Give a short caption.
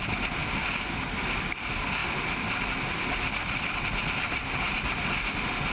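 Motorcycle cruising steadily at road speed: a constant rush of wind over the bike-mounted microphone mixed with engine and road noise.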